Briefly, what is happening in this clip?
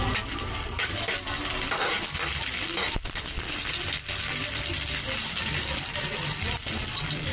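Chopped garlic sizzling in hot oil in a metal wok, with a metal spoon scraping and clinking against the pan as it is stirred.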